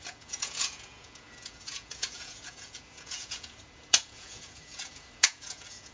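Small metallic clicks and clinks as a car radio's sheet-metal mounting sleeve and bracket are handled and fitted together, with a few sharper clicks in the second half.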